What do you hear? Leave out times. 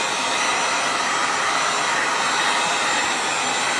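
Heat gun blowing hot air over a wet acrylic pour painting.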